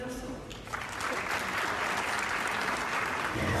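Audience applauding in a large hall, the clapping swelling from about a second in. A man's voice over a loudspeaker reads out the next graduate's name near the end.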